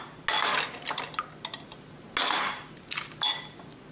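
Two eggs cracked on the rim of a cut-glass bowl: a series of sharp knocks, each with a brief glassy ring. The loudest come about half a second in and again at about two and a half seconds, with smaller clicks between.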